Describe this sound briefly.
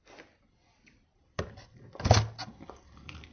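Chicken wings being eaten by hand.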